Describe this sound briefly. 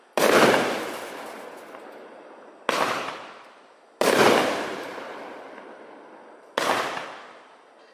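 Shogun Glitter King 350 g fireworks cake firing its eight vertical shots.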